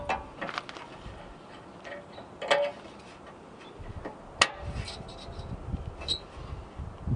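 Scattered clicks and light knocks as a metal line is pressed back into its plastic retaining clips, with one sharp snap a little past halfway.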